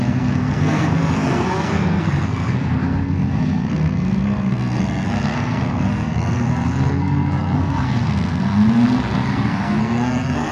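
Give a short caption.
Several demolition derby cars' engines revving at once, their pitches rising and falling and overlapping in a loud, continuous din.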